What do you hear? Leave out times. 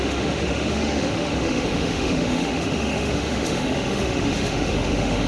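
NefAZ city bus heard from inside the cabin while driving.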